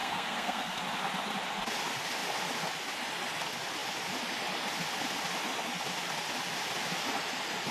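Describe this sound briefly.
Small forest stream cascading over rocks into a shallow pool: steady rushing, splashing water.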